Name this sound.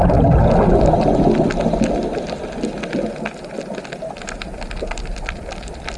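underwater bubbles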